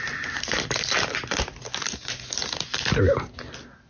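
Plastic trading-card pack wrapper crinkling and crackling as it is torn open and the cards are slid out.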